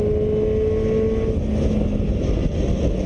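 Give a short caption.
Suzuki Bandit's inline-four engine pulling along at riding speed.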